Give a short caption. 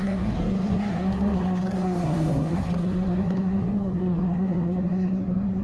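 A pack of autograss racing cars, small hatchbacks, racing past on a dirt track with their engines at high revs, several engine notes heard at once.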